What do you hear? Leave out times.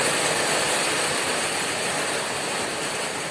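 Hammering rain on a corrugated tin roof.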